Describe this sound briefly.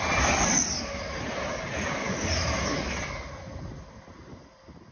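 Grand Central diesel passenger train passing at speed on the main line.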